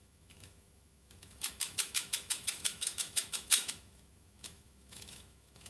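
Escapement of a 3D-printed plastic clockwork heart ticking: a quick, even run of sharp plastic clicks, about six a second. It starts a little over a second in and stops after about two and a half seconds.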